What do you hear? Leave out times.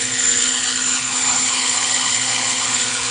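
Small electric radio-controlled helicopter, an Align T-Rex 250 SE, hovering: a steady high motor whine with the rotor's buzz, its tone swirling as the helicopter drifts about. A ticking heard from it is the canopy rattling, not a mechanical fault.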